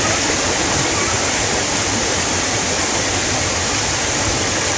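Steady rushing water of a creek, an even hiss with no breaks.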